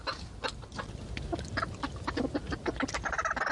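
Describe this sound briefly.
Goats and sheep bleating, with short high-pitched chirps among the calls.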